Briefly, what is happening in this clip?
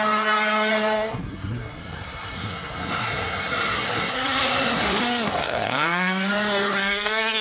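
Several Rally1 rally cars, among them a Hyundai i20 N Rally1, driven flat out past one after another on a snow stage. Their turbocharged four-cylinder engines rev high with gear changes, and the pitch drops as each car goes by.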